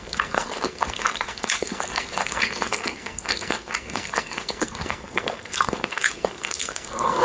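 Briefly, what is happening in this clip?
Close-miked chewing and wet mouth sounds of eating a mix of pork kimchi stew, rice and seasoned seaweed flakes.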